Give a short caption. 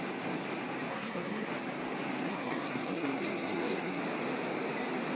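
CO2 laser marking machine running while it marks a sheet: a loud, steady rushing of its fans and smoke extraction.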